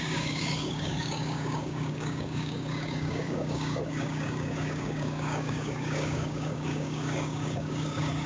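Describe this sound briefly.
Honda motorcycle's engine running at a steady cruising speed while being ridden, with wind and road noise rushing past.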